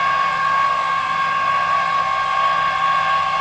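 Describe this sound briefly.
Benchtop milling machine running with a steady whine while a small end mill drills an angled steam hole through a model steam whistle casting.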